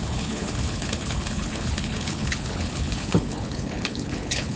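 Shrimp, egg and cornstarch batter frying in hot oil in a stainless steel pan: a steady sizzle with crackles and pops that come more often near the end. One sharp knock a little after three seconds.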